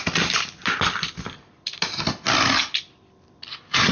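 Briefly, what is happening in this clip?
Cardboard shipping box and its packing being handled and opened: rustling and scraping in irregular short spells.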